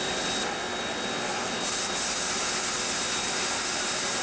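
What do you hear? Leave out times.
CN 3254, a 2-8-2 steam locomotive standing on a turntable, hissing steadily with steam.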